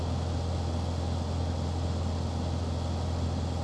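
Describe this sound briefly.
Light aircraft's piston engine and propeller droning steadily in flight, a constant low hum with a wash of noise above it.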